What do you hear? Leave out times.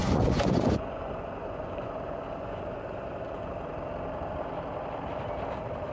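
A vehicle engine running steadily.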